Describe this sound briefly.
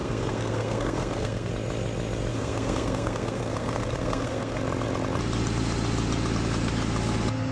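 Gas chainsaw running, mostly at a steady speed.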